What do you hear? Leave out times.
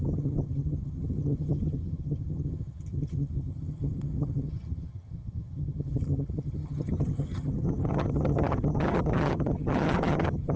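Strong wind buffeting the microphone.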